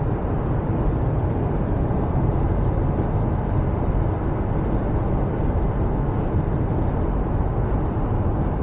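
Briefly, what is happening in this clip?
Steady road and tyre noise heard inside the cabin of a moving 2024 Subaru Forester Touring.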